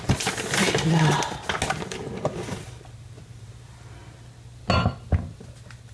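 A cup scooping flour out of a large flour bag: the bag rustles and crinkles with small clicks for the first few seconds. Then, after a quiet spell, a sharp knock near the end, followed by a lighter one, as the cup knocks against the glass measuring cup.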